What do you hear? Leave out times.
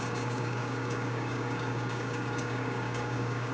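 Machine tool running steadily with a constant hum.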